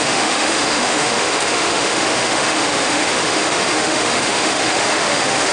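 Steady whir of the air-conditioning and ventilation of a Taipei Metro C381 train standing at the platform with its doors open, with a faint steady high whine joining about half a second in.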